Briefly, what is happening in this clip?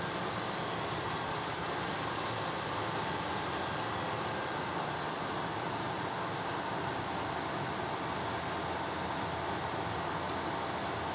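SEPTA Silverliner IV electric multiple-unit railcar standing at the platform with its blowers and air-conditioning running: a steady rushing hum with faint whining tones that does not change.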